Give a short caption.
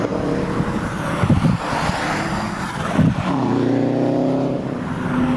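Subaru Impreza flat-four engines revving and accelerating as the cars pull away, the engine note rising and falling again and again.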